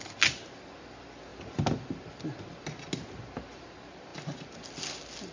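A knife cutting and paring chunks of sweet gourd squash, giving faint scattered clicks and scrapes, with a louder knock about one and a half seconds in.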